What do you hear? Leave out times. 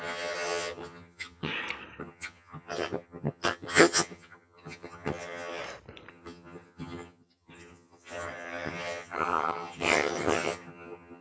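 Close-up chewing and crunching of food: an irregular run of crunches and sharp clicks.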